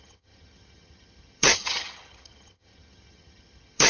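Remington Vantage 1200 .177 break-barrel air rifle firing twice, about two and a half seconds apart. Each shot is a sharp crack that trails off over about half a second.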